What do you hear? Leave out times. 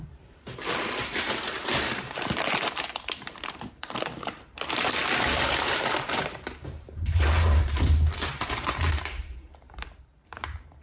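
Plastic food packaging crinkling and rustling in several stretches as grocery items are picked up, handled and set down, with a few light knocks on the hob.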